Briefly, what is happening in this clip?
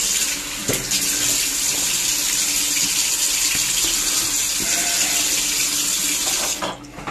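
Bathroom tap running into a sink with a steady rush of water and occasional splashes and knocks.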